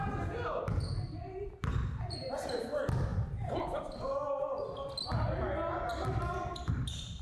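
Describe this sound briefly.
A basketball dribbled on a hardwood gym floor, bouncing again and again, mixed with players' voices echoing in a large gymnasium.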